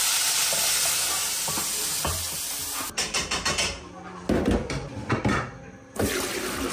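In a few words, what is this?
tadka sizzle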